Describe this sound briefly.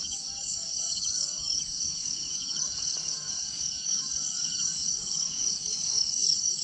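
Steady, dense chorus of insects trilling high and shrill in grass by the water.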